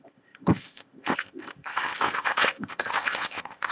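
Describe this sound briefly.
2020 Topps Gypsy Queen baseball cards being flipped through by hand.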